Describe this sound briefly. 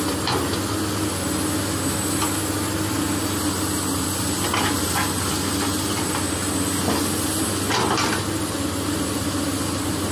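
A steady engine-like drone.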